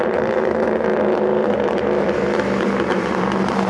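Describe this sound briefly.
1966 Ford flatbed truck with tall exhaust stacks driving up and past.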